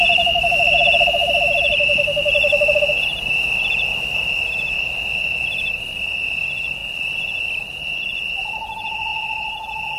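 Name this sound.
tone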